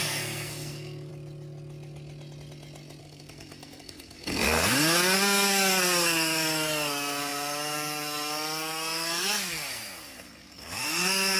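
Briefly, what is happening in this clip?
Husqvarna chainsaw bucking logs.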